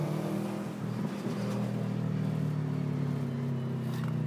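Subaru WRX's turbocharged flat-four engine running under load, heard from inside the cabin. The engine note holds steady, with a brief dip about a second in.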